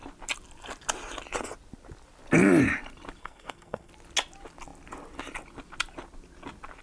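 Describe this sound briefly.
Eating sounds from a man eating boiled fish head and rice by hand: chewing.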